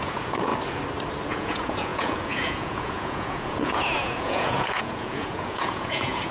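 Tennis ball struck back and forth in a rally: a string of sharp racket hits, roughly one a second, over a steady background of crowd noise.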